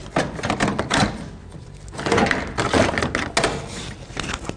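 Plastic radiator fan shroud knocking, clicking and scraping against the engine-bay parts around it as it is worked out by hand, in an uneven string of sharp knocks with denser clusters about a second in and through the middle.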